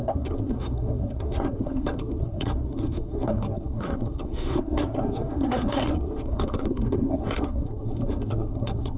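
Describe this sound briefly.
Irregular clicks, taps and scrapes of a fluorescent ballast and its wires being handled and pulled inside a metal recessed light fixture, over a steady low hum.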